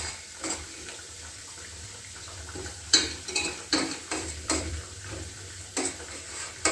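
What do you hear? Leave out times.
A wire-mesh skimmer clinks and scrapes against a steel pot in irregular clusters of sharp metallic clicks as syrup-soaked puris are lifted out and drained. Under it runs a low steady sizzle of puris frying.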